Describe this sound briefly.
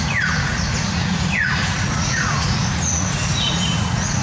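Birds calling: a scatter of short, high whistles that each slide steeply down in pitch, some ending on a brief held note, over a faint steady low hum.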